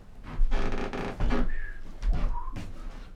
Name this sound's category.
Sound effects > Human sounds and actions